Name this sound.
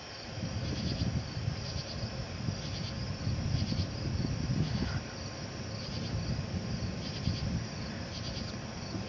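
insects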